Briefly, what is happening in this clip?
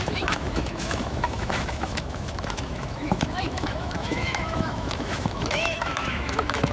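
Field hockey sticks tapping and striking balls on artificial turf.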